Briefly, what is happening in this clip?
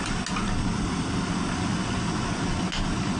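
Chicken and vegetable stir fry sizzling steadily in a pan over a low, even hum.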